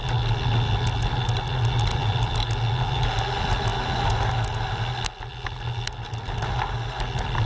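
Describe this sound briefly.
Bicycle ride over rough, cracked concrete heard from a handlebar-mounted camera: a loud steady rumble with frequent rattles and knocks as the bike jolts over the bumps.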